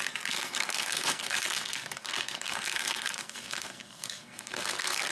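Thin plastic wrapping crinkling and rustling as hands handle and pull at it around a spiral-bound planner, in irregular crackly bouts that ease off briefly about four seconds in.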